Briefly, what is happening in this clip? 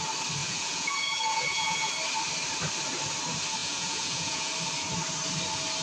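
Large vertical band saw running with a steady high hiss and a faint whine as its blade rips through timber.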